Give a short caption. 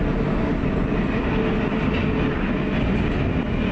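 R143 subway car running at speed, heard from inside the car: a steady, continuous rumble of wheels on the rails and the running gear.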